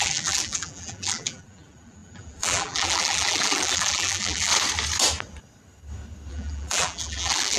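Clear plastic bag crinkling as hands open it and pick out small ceramic TIG welding nozzles, in three spells of rustling separated by short pauses. The later spells each begin with a sharp click, and another click comes about five seconds in.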